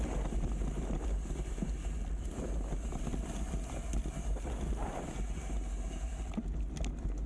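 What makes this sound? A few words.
wind noise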